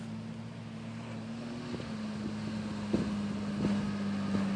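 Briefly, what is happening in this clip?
Lifted Jeep Cherokee XJ crawling up a rough sandy trail, its engine running steadily and growing louder as it approaches.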